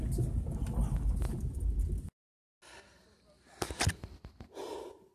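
Low rumble inside a car cabin, which cuts off suddenly about two seconds in. After a brief silence come a few faint clicks and a short breath-like sound.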